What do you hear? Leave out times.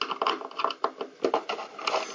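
Screwdriver undoing small screws in the folded-aluminium side cover of a Collins VIR-351 navigation receiver.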